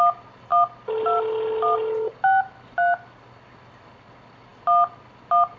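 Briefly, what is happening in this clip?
Smartphone keypad DTMF tones on a phone call: short two-note beeps, one per digit tapped, in quick runs of two to five presses.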